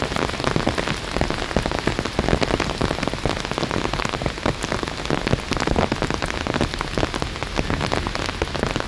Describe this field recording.
“Posting postcards, day 1 of phase 3, at the time of covid19” Soundwalk, Chapter CVIII of Ascolto il tuo cuore, città. I listen to your heart, city. Monday, June 15th 2020. Walking to mailbox to post postcard, San Salvario district, Turin, ninety-seven days after (but day forty-three of Phase II and day thirty of Phase IIB and day twenty-four of Phase IIC and day 1st of Phase III) of emergency disposition due to the epidemic of COVID19. Start at 8:19 p.m. end at 8:40 p.m. duration of recording 20’39”, As binaural recording is suggested headphones listening. The entire path is associated with a synchronized GPS track recorded in the (kml, gpx, kmz) files downloadable here: This is the first day and first recording of Phase III of the COVID-19 emergency outbreak.